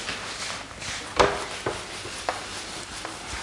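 Handling sounds: a few light knocks and taps, the loudest about a second in, over soft rustling. Near the end a cloth starts wiping across a whiteboard.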